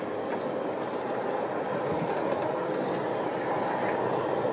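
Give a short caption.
Hurricane Odile's wind heard from inside a boat's cabin.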